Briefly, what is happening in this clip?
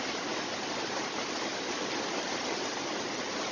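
Heavy rain pouring down steadily, an even, unbroken hiss of water.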